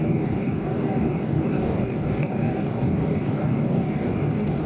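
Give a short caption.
Steady in-flight cabin noise of a Boeing 747-400: a constant low rush of engines and airflow heard from a window seat.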